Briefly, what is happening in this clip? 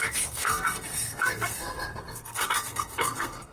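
A 12 hp single-cylinder stationary diesel engine running, with a dense, uneven clatter of metallic ticks and knocks.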